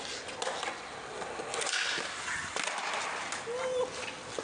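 Skateboard wheels rolling on concrete, with several sharp clacks of the board against the pavement spread through, the loudest a little before the 3 s mark.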